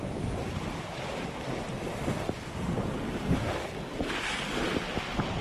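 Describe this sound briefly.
Sea surf washing and breaking over a rocky shore, with wind buffeting the microphone.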